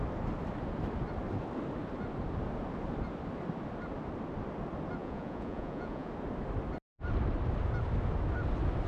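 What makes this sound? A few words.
river water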